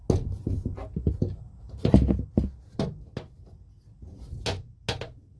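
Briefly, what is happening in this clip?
Irregular clicks and knocks of handling close to the microphone.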